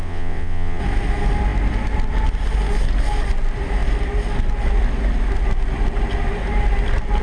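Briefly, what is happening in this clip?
Pickup truck's engine and drivetrain running steadily at low speed on a dirt road, heard from inside the cab as a continuous low rumble.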